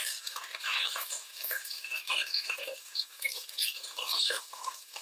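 Cubes of pork sizzling as they are dropped one by one into hot oil in a stainless steel saucepan to be seared brown. Metal tongs click against the pan and the plate, loudest about four seconds in.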